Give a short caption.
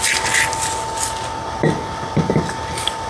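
Metal parts of a C3 Corvette lip-seal brake caliper being handled and fitted together: a few sharp knocks and clicks.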